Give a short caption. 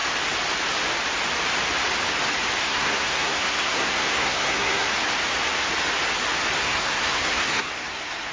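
Heavy tropical rain falling in a forest, a steady hiss of drops on leaves, stone and puddles.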